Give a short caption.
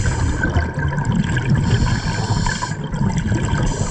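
Scuba diver breathing underwater through a regulator.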